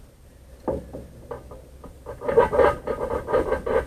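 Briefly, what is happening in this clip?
A few light scrapes and taps.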